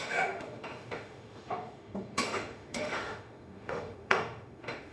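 Slotted spatula stirring a thick, wet curry masala in a metal kadai, scraping and knocking against the pan in repeated strokes about two a second.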